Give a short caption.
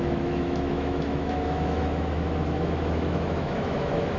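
Scania L94UB single-deck bus engine running under way, its note climbing slowly as the bus gathers speed.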